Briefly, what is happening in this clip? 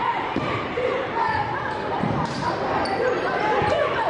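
Live sound of a high school basketball game in a large, echoing gym: a basketball being dribbled on the hardwood floor, with sharp knocks, over a continuous din of crowd chatter and shouting voices.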